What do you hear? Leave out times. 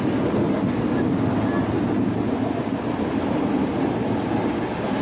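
A 4x4 driving off-road: a steady, unbroken rumble of engine and driving noise.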